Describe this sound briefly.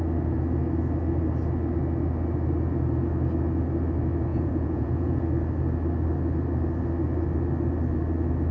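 Steady cabin drone of an airliner climbing after takeoff: engine and airflow noise, deepest and strongest at the low end, with a faint steady high tone running through it.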